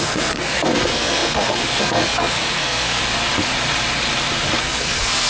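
Kale dressed with coconut vinegar sizzling steadily in a hot pan on a gas stove. A few light knocks and clicks come in the first couple of seconds.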